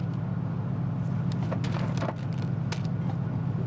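Paper and cardboard food packaging being handled, giving a few sharp crackles and rustles over a steady low hum.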